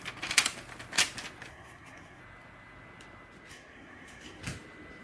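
A quick run of light clicks and taps from a glass bowl and parchment paper as flour is tipped out onto a parchment-lined baking sheet, then a couple of soft knocks as the sheet is handled near the end.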